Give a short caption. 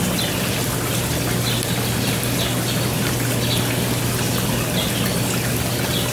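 Steady rush of flowing river water.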